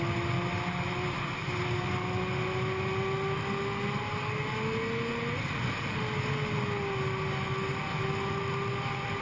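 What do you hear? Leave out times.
Yamaha YZF-R6's inline-four engine pulling hard at high speed.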